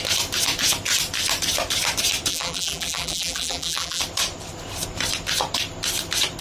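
A tarot deck shuffled by hand, the cards slapping and riffling in quick runs of clicks with a brief pause a little past halfway.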